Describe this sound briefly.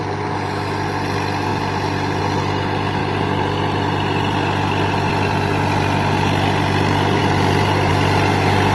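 Massey Ferguson 1035 DI tractor's three-cylinder diesel engine running steadily while it drives on cage wheels through a flooded paddy field.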